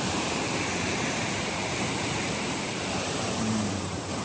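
Steady rush of river water spilling over a small weir.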